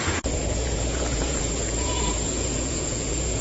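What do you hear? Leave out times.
Steady, high-pitched insect chorus.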